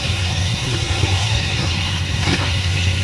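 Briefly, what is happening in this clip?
DYS X230 racing quadcopter's brushless motors and propellers whining in flight, the pitch rising and falling with the throttle.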